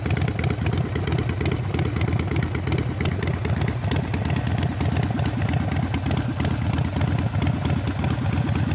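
Harley-Davidson Sportster 48's 1200 cc air-cooled V-twin idling steadily through Vance & Hines Shortshot staggered exhaust pipes, a loud, even run of exhaust pulses.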